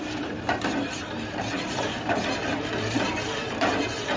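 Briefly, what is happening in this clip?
A metal spatula stirring thickening milk in a metal pot, scraping and knocking against the pot with irregular clinks.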